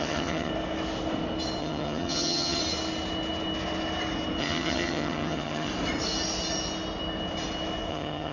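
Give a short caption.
Colas Rail Freight Class 66 diesel locomotives passing close by, their two-stroke diesel engines running, with a steady high wheel squeal and repeated knocks and clanks from the wheels on the track.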